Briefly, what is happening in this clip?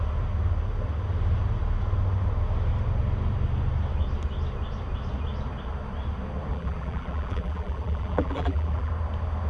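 A steady low machine hum runs under faint, short scratching squeaks from a fine marker pen writing on the painted hard body of a fishing lure.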